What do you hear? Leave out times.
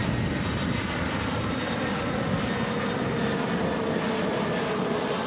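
Jet airliner on its landing approach: a faint engine whine grows louder.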